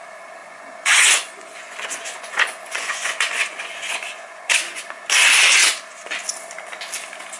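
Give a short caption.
Kitchen knife slicing through a sheet of glossy catalogue paper held in the air: a cut test of the edge's sharpness. Two longer swishing slices.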